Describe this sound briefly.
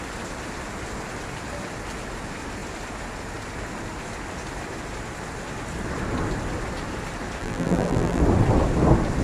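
Steady downpour of rain mixed with hail hitting the street and porch.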